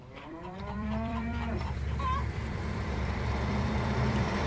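A Holstein cow mooing once, one long call of about a second and a half that falls in pitch at the end, followed by a brief high chirp. Under it, the low rumble of a semi-truck on the road grows steadily louder as it approaches.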